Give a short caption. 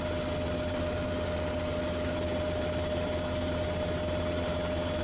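Steady drone of helicopter turbine and rotor noise, with a low hum and a fixed whine.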